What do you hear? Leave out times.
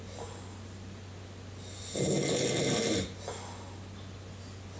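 A man snoring in his sleep.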